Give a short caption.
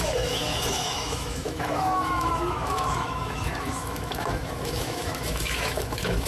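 Plastic spatula stirring chopped onions in hot oil in a nonstick frying pan: a faint sizzle with a few scrapes and knocks of the spatula against the pan.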